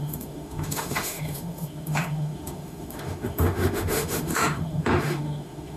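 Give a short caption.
Chef's knife slicing raw chicken breast into strips on a plastic cutting board: irregular knocks as the blade meets the board, with soft rubbing and scraping between the cuts.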